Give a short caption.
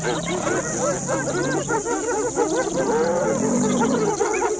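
A chorus of wild animal calls: many overlapping cries that rise and fall in pitch.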